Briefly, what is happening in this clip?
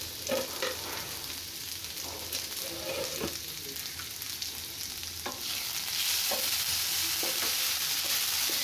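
Potato and jackfruit-seed strips sizzling in a nonstick frying pan while a wooden spatula stirs them, scraping and tapping against the pan.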